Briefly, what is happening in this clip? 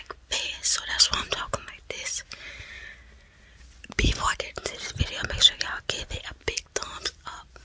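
A woman whispering close to the microphone, in short runs of words with pauses.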